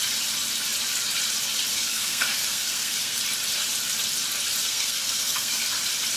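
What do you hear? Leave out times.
Battered chicken wings frying in hot oil in a deep fryer: a steady sizzling hiss, with a couple of faint ticks.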